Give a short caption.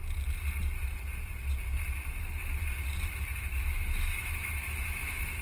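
Steady driving noise of a car on a mountain road: deep low rumble of wind buffeting a microphone mounted on the outside of the vehicle, with tyre and engine noise underneath.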